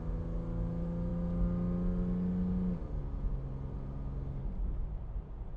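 The 3.4-litre V6 of a 1996–2000 Toyota 4Runner through a MagnaFlow Overland Series stainless cat-back exhaust, heard from inside the cabin: a steady exhaust drone that rises slightly in pitch, drops to a lower note about two and a half seconds in, and settles into a low rumble about four and a half seconds in.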